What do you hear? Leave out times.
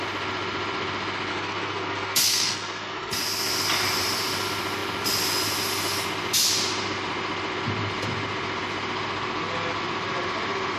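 Steady hum of factory-floor machinery on a solar panel production line.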